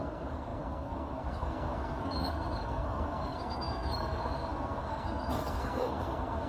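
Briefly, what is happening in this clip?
Steady rumble of a light-rail car's wheels and running gear, heard from inside the car while it runs along the track.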